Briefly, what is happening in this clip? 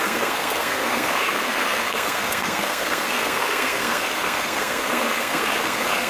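Stream water running steadily.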